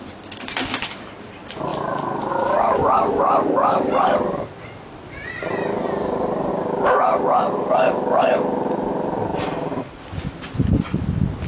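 Italian greyhound growling in two long bouts, each broken by a string of short woofs, the first starting about one and a half seconds in and the second about five and a half seconds in. It is a guard dog's alert growl.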